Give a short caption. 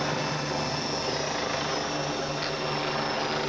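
Electric motors and geared coaxial rotors of a Flying Gadgets T43 RC toy helicopter in flight, a steady whine whose pitch wavers up and down with the throttle.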